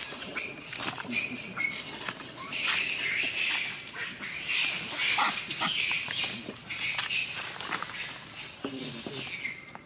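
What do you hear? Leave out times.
Long-tailed macaques shrieking and scampering through dry leaf litter in a scuffle, in harsh, high-pitched, noisy bursts.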